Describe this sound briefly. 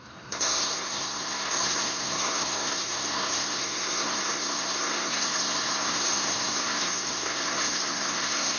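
Electric arc welding on steel square tubing: one continuous weld bead with a steady hiss of the arc.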